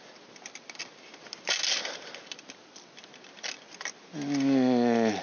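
Pole pruner working in an apple tree: a sharp snap about one and a half seconds in and a few lighter clicks of the cutting head. Near the end a man hums one low note for about a second, falling slightly in pitch.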